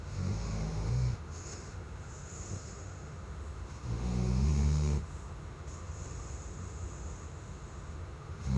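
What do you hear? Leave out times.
Sleeping Weimaraner snoring.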